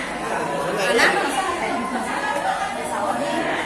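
Background chatter of many people talking at once in a large hall, the voices overlapping with no single one standing out.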